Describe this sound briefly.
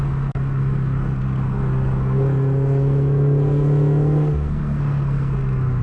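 Subaru BRZ's flat-four engine and road noise heard from inside the cabin while driving: a steady low drone, with the engine note rising in several short spurts of acceleration.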